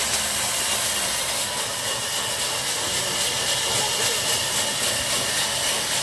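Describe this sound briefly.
Large sawmill band saw running and cutting lengthwise through a big log fed by hand: a steady, loud hiss of the blade in the wood over the machine's running noise.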